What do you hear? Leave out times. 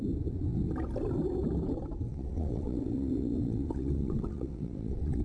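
Muffled underwater water noise heard through a submerged camera housing: a low gurgling rush of water and bubbles.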